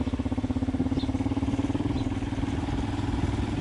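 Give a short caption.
Small motorcycle engine running steadily at low road speed.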